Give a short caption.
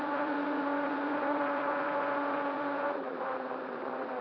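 RC ASW 28 model glider's nose-mounted electric motor and propeller running under power, heard from a camera on board with the airflow rushing past.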